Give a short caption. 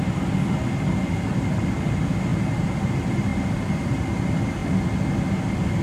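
Cabin noise of a Boeing 777-200LR with its GE90 engines at ground idle: a steady low rumble with a faint high whine over it, unchanging throughout.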